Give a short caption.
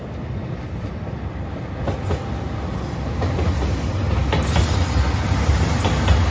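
A JR Shikoku 2700 series diesel multiple unit, four cars, passing by: its diesel engines drone low, with a few wheel clicks over rail joints.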